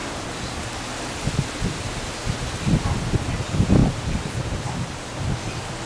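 Wind through palm fronds: a steady rustling hiss, with low gusts buffeting the microphone about two and a half and three and a half seconds in.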